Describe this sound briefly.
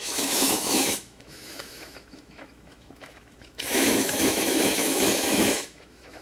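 Close-miked slurping of ramen noodles.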